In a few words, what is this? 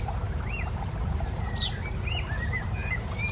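bird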